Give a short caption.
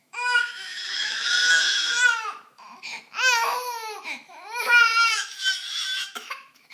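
A baby crying in anger.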